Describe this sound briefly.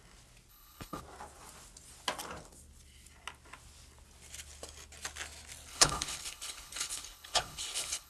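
Irregular handling sounds of beads and cord being threaded through the slits of a cardboard abacus frame: light clicks, taps and rustles, with a few sharper knocks scattered through.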